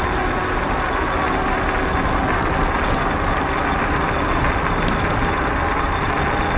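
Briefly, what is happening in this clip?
Steady rumble of a bicycle rolling along a paved path.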